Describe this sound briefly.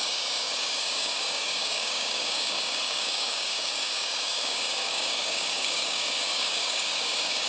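A cone-shaped ground fountain firework (Fount Fury) hissing as it gushes a tall spray of sparks.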